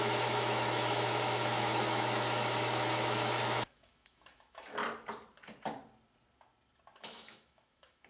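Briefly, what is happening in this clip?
Metal lathe running steadily, a hum with several steady whining tones from its drive.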